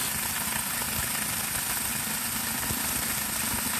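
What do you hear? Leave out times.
Homemade electric corn grinder running steadily, grinding dried corn kernels into grits: a loud, continuous rattling grind.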